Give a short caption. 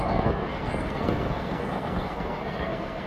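Loaded log wagons of a freight train rolling past: a steady rumble of wheels on rail.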